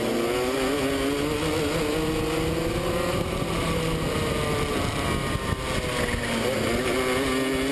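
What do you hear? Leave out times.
Rotax Junior Max 125cc two-stroke kart engine heard onboard under racing load.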